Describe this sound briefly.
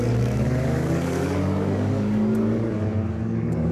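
Race car engine at high revs.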